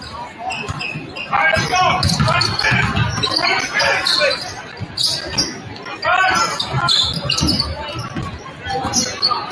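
Basketball dribbled on a hardwood gym floor during live play, with knocks from the bounces. Loud shouted voices echo in the gym for a few seconds after the start and again near the end.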